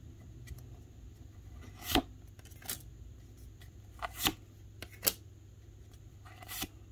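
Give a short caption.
Pokémon trading cards being flipped through one at a time.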